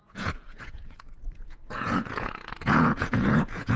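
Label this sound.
dog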